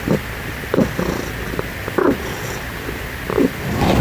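A domestic ginger cat purring while being scratched under the chin, the purr coming through in a few short bursts about a second apart.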